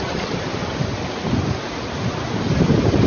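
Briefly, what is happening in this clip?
Hurricane rain band: wind-driven rain blown as a fine spray, a steady rushing hiss with gusts buffeting the microphone.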